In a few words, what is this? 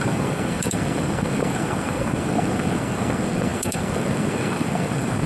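clicks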